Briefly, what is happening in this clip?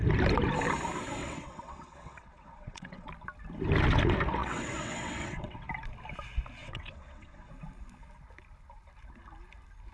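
Scuba diver breathing through a regulator underwater.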